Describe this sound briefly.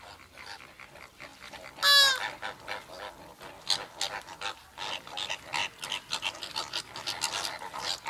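A flock of greater flamingos calling, a dense, continuous chatter of goose-like honks.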